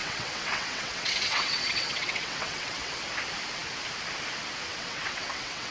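Outdoor swamp ambience: a steady hiss, with a short burst of clicks and a brief high chirp about a second in, and a few faint ticks later.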